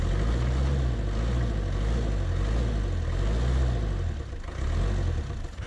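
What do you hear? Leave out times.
Two short vehicle horn beeps.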